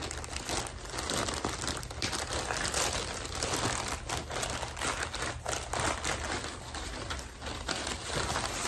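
Plastic mailer bag crinkling and rustling in the hands as it is pulled open, with irregular crackles and one sharper snap about two seconds in.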